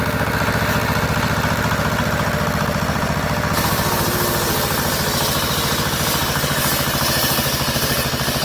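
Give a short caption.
Stationary single-cylinder diesel engine running steadily, driving a circular table saw that rips a sonokeling (Indian rosewood) plank; the blade's cutting noise sits over the engine and shifts as the board is pushed through.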